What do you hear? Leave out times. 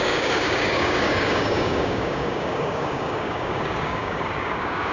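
Steam-hauled passenger train passing close by.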